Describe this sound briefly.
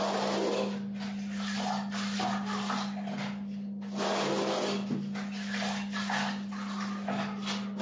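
A plastering tool rubbing and scraping bark-beetle decorative plaster across a wall in repeated irregular strokes, with a steady low hum underneath.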